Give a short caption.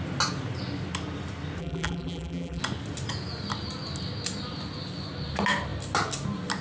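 Rolling pin rolling out dough on a board: light, irregular clicks and knocks of the pin against the board.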